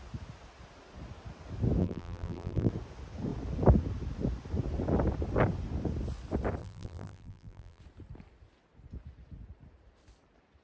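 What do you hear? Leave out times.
Outdoor wind buffeting the microphone.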